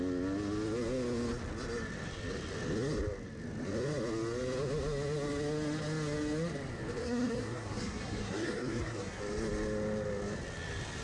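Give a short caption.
Yamaha 250 two-stroke dirt bike engine revving up and dropping back again and again as it accelerates, shifts and backs off, heard from on the bike itself.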